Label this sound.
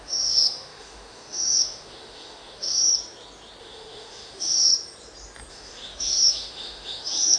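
ashy minivet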